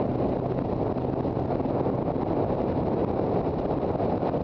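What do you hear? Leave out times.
Heavy wind rushing over the microphone of a riding motorcycle, with the two-stroke engine of a Yamaha TZR250 running faintly underneath at a steady cruising pace.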